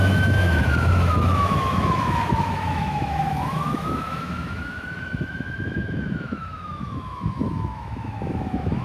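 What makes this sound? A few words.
fire engine siren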